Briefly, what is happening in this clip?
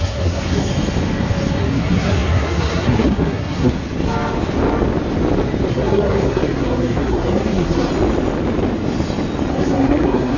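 Double-stack intermodal freight train rolling past: a steady rumble and rattle of the cars on the rails, with wind buffeting the microphone.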